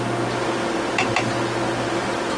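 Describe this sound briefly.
Computer mouse button clicking.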